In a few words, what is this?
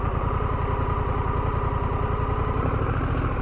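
motorcycle engine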